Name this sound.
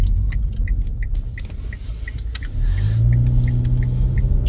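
car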